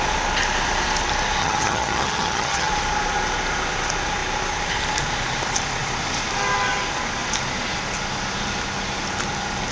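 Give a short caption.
Street traffic from a queue of cars idling and creeping forward in a lane beside the kerb: a steady hum of engines and tyres, with a few small clicks.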